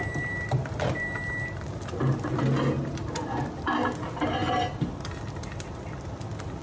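A kitchen appliance beeping: a steady high tone about half a second long, repeating about once a second, stops about one and a half seconds in. Then a plate and crockery clatter and knock twice.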